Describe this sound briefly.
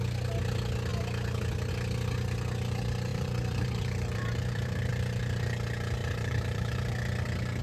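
Engine of a motorized outrigger boat running steadily while under way.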